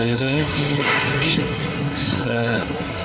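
A short vehicle horn honk about half a second in, over steady street traffic noise.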